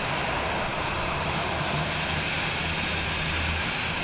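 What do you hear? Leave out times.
Airbus A320-family airliner's jet engines running at idle: a steady rushing whine.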